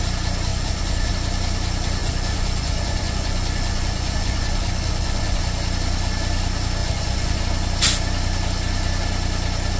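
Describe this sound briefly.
A motor running steadily.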